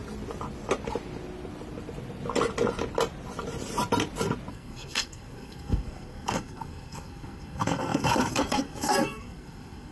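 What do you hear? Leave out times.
Rice cooker parts being handled.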